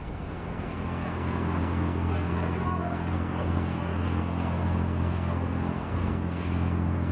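Passenger ferry's engine running with a steady low drone, heard from on deck. It swells about a second in and then holds steady over a wash of water and wind noise.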